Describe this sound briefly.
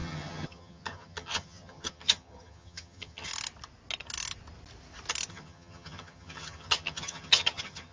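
Metal hand tools clinking and a socket ratchet clicking as frame bolts on a motorcycle are worked loose.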